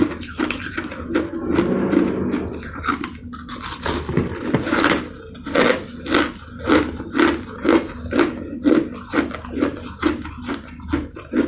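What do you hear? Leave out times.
Purple-flavoured crushed ice being bitten and chewed.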